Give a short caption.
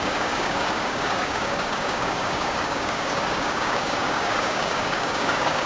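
Steady rain falling, with a few faint single drops ticking now and then.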